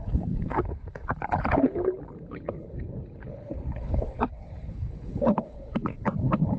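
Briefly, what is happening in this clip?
Muffled underwater water noise, a low rushing rumble scattered with many small clicks and knocks.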